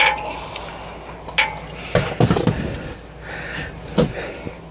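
Hands and tools knocking and clinking against the engine and frame while a loosened oil filter is worked off by hand. There are a handful of sharp knocks, several close together near the middle.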